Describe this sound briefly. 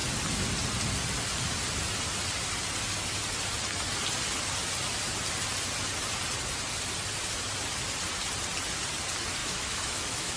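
Steady rain, an even hiss of many drops.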